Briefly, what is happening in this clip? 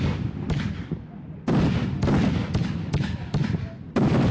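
Professional aerial fireworks going off in a rapid, continuous volley.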